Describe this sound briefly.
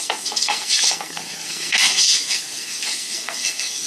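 Soft copper tubing clinking and scraping against itself and a sheet-metal tabletop as it is wound by hand into a coil around a round form. Irregular metallic clicks and short scrapes throughout.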